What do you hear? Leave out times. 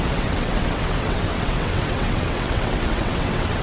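Pink noise test signal: a steady, even hiss spread across the whole range from deep to high, unchanging throughout.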